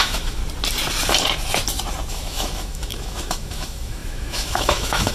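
Paper pages of a small instruction booklet being turned by hand: faint rustling with a few sharper paper flicks, one near the start, a cluster about a second in and more about four and a half seconds in.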